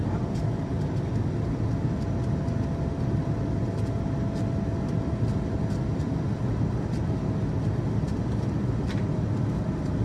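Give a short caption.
Steady jet engine and airflow noise in the cabin of a Boeing 787-9 climbing after takeoff, heard from a window seat beside the engine. It is a deep even rumble with hiss, and a faint whine comes and goes.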